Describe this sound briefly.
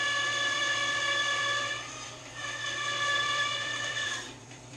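WEN 10-inch benchtop bandsaw cutting a long pass through a soft camphor log, the blade running with a steady high whine over the motor's hum.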